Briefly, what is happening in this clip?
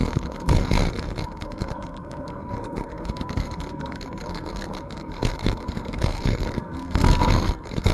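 Wind rumbling on the microphone of a camera carried along on a moving bicycle, swelling in several louder gusts.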